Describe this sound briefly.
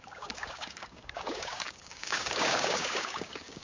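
Rubber boots wading through shallow muddy water, making irregular splashing and sloshing steps.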